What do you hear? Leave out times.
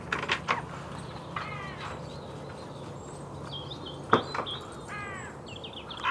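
Outdoor birdsong: faint small-bird chirps.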